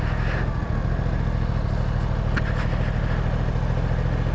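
Yamaha R1 sportbike's crossplane inline-four engine idling steadily at a standstill, with one light click about two and a half seconds in.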